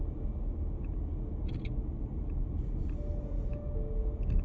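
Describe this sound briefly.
Inside a moving car: the steady low rumble of engine and tyres on the road.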